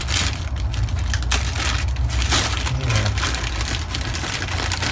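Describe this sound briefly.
Plastic packaging of a brake caliper rebuild kit crinkling and rustling as it is handled and opened, with irregular sharp crackles.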